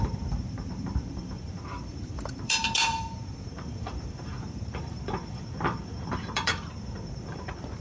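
Tools and hardware clinking against the steel log clamp as a nut is tightened on its threaded rod with a ratchet wrench: two sharp metal clinks close together about three seconds in, with a short ring, and a few lighter clinks later.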